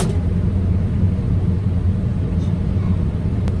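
A steady low rumble, with a sharp click just after the start and a fainter one near the end.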